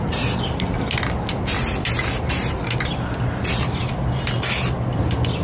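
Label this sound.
spray can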